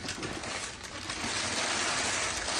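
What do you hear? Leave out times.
A cardboard shipping box being opened by hand: a few light knocks and clicks on the cardboard.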